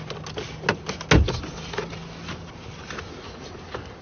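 A Toyota Tundra's plastic lower dash switch panel pried out by hand: a soft click, then one loud sharp snap about a second in as its retaining clips let go, followed by a few light plastic clicks.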